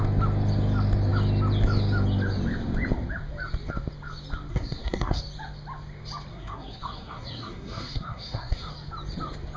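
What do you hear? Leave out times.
Golden pheasant chicks peeping.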